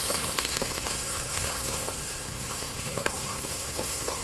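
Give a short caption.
Diced white onion and minced garlic sizzling in olive oil in a pan as they brown, stirred with a wooden spoon.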